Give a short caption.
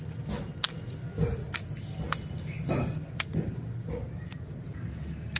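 Irregular light clicks and rustles of plastic-wrapped lollipops and their paper sticks being handled, picked up and set down on artificial grass, over a steady low hum.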